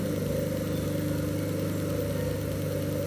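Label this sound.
mechanical hum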